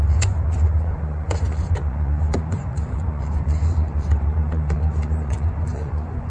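Plastic push clips on a car's cowl cover being pried out, a few short sharp clicks spread through, over a steady low hum.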